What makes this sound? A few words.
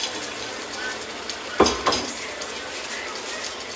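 strainer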